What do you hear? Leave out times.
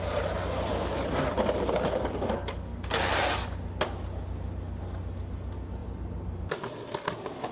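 Skateboard wheels rolling over pavement, broken by the sharp clacks of tail pops and board landings several times.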